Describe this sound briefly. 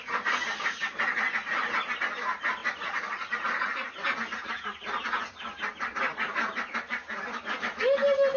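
A flock of young domestic ducks calls continuously as they crowd around to be fed.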